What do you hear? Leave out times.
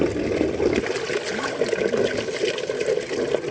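A steady stream of water falling from a pipe spout and splashing into a tub, with a steel pot being rinsed under it.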